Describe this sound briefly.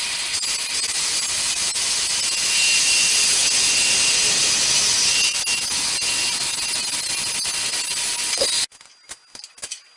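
Horizontal metal-cutting bandsaw running, its blade cutting through steel stock with a steady high-pitched hiss.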